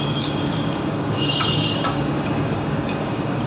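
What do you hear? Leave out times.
Fingers squishing and mashing rice with curry on a steel plate, with soft wet clicks and the mouth sounds of chewing. A steady low hum runs underneath.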